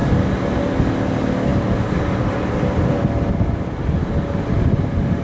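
Strong wind gusts buffeting the microphone in a heavy rumble. A faint, steady outdoor warning-siren tone sounds under it without changing pitch.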